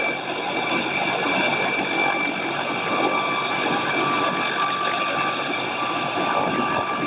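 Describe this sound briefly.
Light helicopter running on the ground with its main rotor turning slowly: a steady high whine over a dense, rough rumble.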